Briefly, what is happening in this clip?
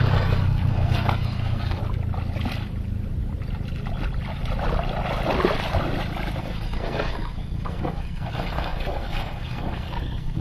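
Shallow muddy water splashing and sloshing as a person wades and grabs at fish by hand, over a steady low rumble.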